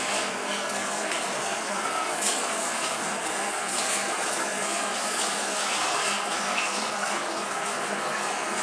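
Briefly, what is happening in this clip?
Steady rush and splash of circulating water in a reef aquarium, with a few faint crackles scattered through it.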